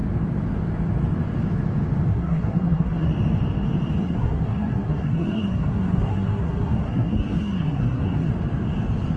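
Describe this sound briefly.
E5 series Shinkansen running at speed, heard inside the passenger cabin: a steady low rumble.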